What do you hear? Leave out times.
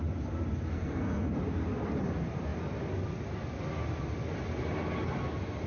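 Airplane passing overhead: a steady loud rumble with a faint engine whine that falls slowly in pitch.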